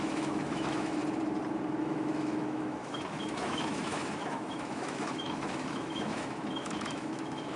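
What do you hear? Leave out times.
Interior running sound of a Mitsubishi Fuso Aero Midi KK-MK23HM route bus under way: a steady drone from the diesel engine and drivetrain mixed with road noise. The drone holds steady.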